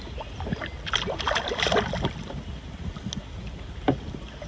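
Largemouth bass splashing and thrashing at the side of a small boat as it is grabbed and lifted from the water by hand: a burst of splashes about a second in, then a single sharp tap near the end, over a low steady rumble.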